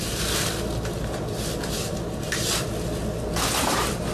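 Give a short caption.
Rustling and scraping of a vinyl record's packaging handled by hand.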